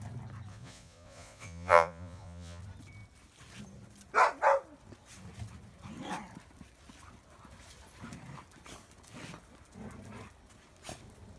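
Doodle dogs barking in short sharp yaps: one about two seconds in, a quick pair a couple of seconds later, then a weaker one, with low rumbling sounds in between.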